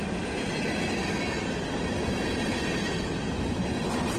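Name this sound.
freight train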